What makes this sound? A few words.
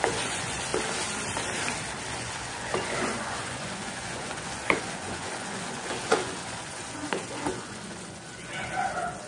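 spatula stirring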